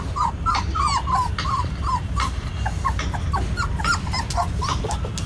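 A litter of puppies whining and yelping, many short high calls in quick succession, several a second.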